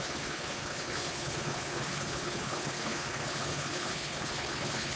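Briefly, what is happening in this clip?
A steady, loud mechanical drone with a hiss over it, unchanging throughout.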